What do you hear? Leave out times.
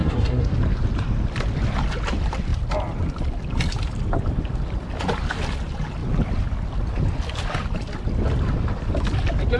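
Wind buffeting the microphone over a steady low rumble from a small outrigger boat, with scattered knocks and splashes as a bigeye trevally is landed by hand over the side.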